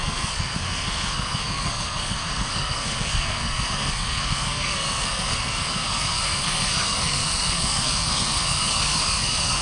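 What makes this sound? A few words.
steam locomotive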